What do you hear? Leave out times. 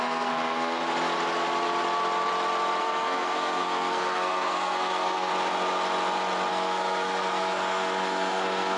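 A small boat's outboard motor speeding up.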